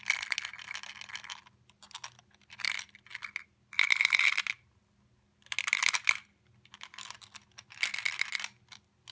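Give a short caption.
Hard plastic toy shark clicking and clacking in irregular bursts as it is worked across carpet and snaps up candy-coated M&Ms, with short pauses between the bursts.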